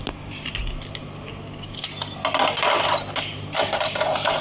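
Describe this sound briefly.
Sony MDS-JE640 MiniDisc deck's auto-loading mechanism drawing a disc in through the front slot.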